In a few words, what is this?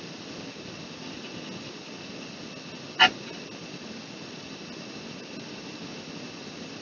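taps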